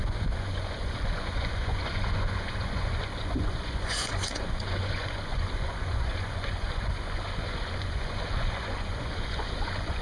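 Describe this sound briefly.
Wind rumbling on the microphone over the steady wash of lapping water.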